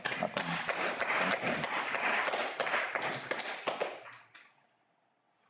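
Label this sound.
applause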